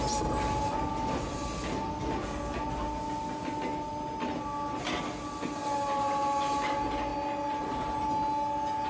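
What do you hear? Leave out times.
Telehandler with a bale grab tearing open an alfalfa bale: a steady mechanical whine from the machine's engine and hydraulics, over the rustle of loose hay. Sharp knocks come now and then.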